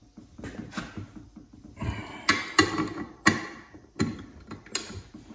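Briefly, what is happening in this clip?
Irregular metallic clicks and knocks of a socket and wrench working the ring gear bolts on an Arctic Cat Team clutch as they are snugged down.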